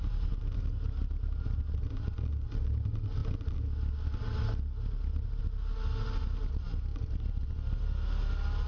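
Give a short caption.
Speedway derby car's engine running hard, heard from inside the car, under a heavy low rumble.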